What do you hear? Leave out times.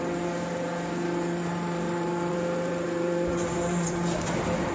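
Hydraulic scrap-metal baler's power unit running.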